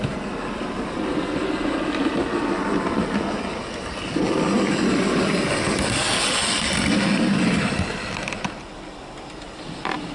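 OO gauge Bachmann USA Dock Tank model locomotive running along the track, its motor and wheels humming and rumbling. The sound grows louder as it passes close by, from about three and a half to seven and a half seconds in, then drops away, with a single sharp click near the end.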